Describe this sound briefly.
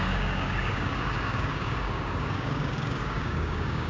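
Street traffic.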